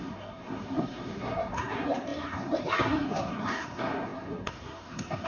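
Indistinct chatter of several people talking at a meal table, with a light clink of tableware near the end.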